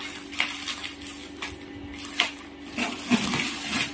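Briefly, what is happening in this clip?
Scissors snipping through the plastic wrapping of a rolled memory foam mattress in short, irregular clicks.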